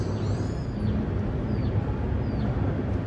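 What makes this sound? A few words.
bird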